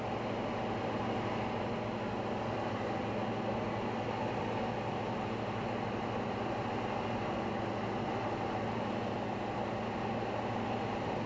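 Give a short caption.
Single-engine light aircraft's piston engine and propeller running steadily in flight, a constant drone heard from inside the cockpit.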